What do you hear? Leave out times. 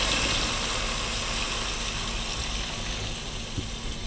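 Water poured from a glass jug into a hot pot of sweated-down vegetables, splashing and sizzling on the hot pan, the hiss slowly dying down.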